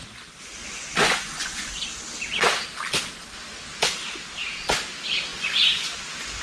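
Six sharp cracks or knocks at irregular intervals over quiet outdoor background, with faint chirping between them.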